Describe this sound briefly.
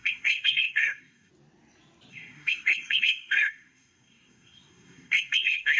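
Red-whiskered bulbul singing.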